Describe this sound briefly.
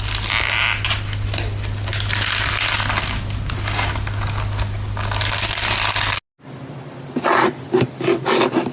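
Kinetic sand moulded into a bear being squeezed and crumbled by fingers.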